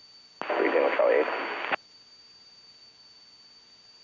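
A short aviation radio transmission over the headset: a click, then just over a second of brief radio speech, about half a second in. The rest is a low, steady background hiss.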